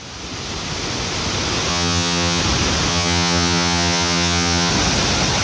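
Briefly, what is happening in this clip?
A large waterfall's steady rush of falling water.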